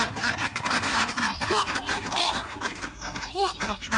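A flock of domestic ducks quacking in many overlapping short calls as they crowd together, over a steady low hum.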